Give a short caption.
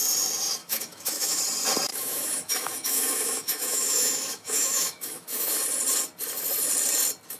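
A cutting tool scraping against wood spinning on a wood lathe: a continuous scraping noise broken by many brief gaps.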